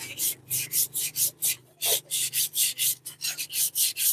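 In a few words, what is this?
hand sanding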